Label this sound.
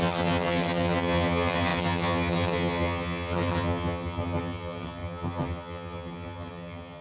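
train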